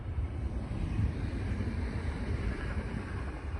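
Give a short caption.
DB class 440 electric multiple unit passing at speed.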